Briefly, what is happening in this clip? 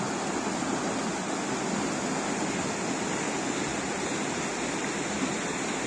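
A fast-flowing river rushing over shallow rapids: a steady, unbroken rush of white water churning over rocks.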